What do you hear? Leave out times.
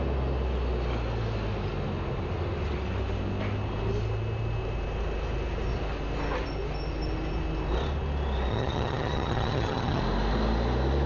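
1984 Peterbilt 362 cabover's diesel engine pulling an empty trailer through town. The engine note steps up and down as it goes through the gears, with scattered short knocks and rattles.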